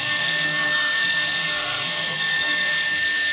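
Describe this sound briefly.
Spindles of a two-head CNC router running with a steady high-pitched whine while the bits engrave a pattern into a board. Fainter lower tones come and go over the top.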